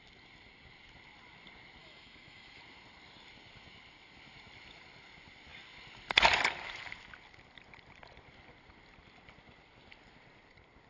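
Ocean surf heard at water level: a steady wash of moving water, with one loud splash about six and a half seconds in as a wave breaks over the microphone.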